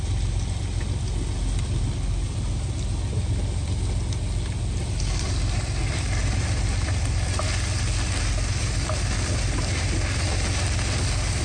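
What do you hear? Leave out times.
Steady driving noise of a semi truck on the road.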